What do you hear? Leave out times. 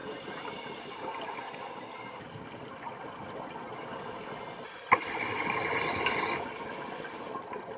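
Underwater recording of a scuba diver's exhaled bubbles.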